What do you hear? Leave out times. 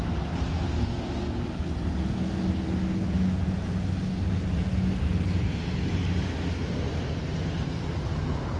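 Boeing 737 MAX 8 airliner on approach, its CFM LEAP-1B engines a steady broad rumble over street traffic.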